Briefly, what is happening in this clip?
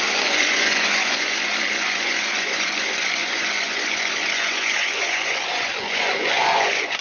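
Corded electric polisher running steadily, its yellow foam pad buffing an epoxy resin and walnut tabletop coated with car polishing paste.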